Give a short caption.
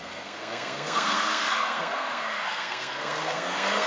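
Toyota GR86's 2.4-litre flat-four boxer engine revving hard as the car drifts in circles.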